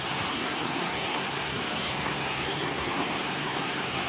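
Waterfall pouring down a rock face, a steady, unbroken rush of water.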